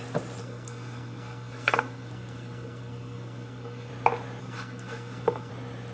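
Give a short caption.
Kitchen food-prep sounds: scattered light taps, clicks and knocks from handling herbs and a stainless steel mixing bowl, over a steady low hum.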